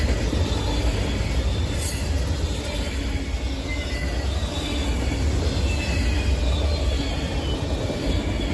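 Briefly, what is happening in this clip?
Freight train of autorack and tank cars rolling past close by: a steady, loud rumble of steel wheels on rail, with a faint high wheel squeal over it.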